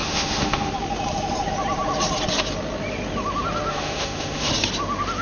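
Forest ambience from a film soundtrack: birds calling in repeated warbling trills over a steady background hiss. It starts abruptly just after the beginning.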